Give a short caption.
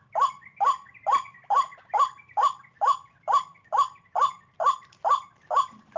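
White-breasted waterhen (ruak-ruak) calls.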